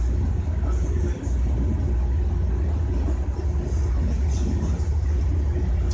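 Steady low rumble of a moving train heard from inside the passenger carriage.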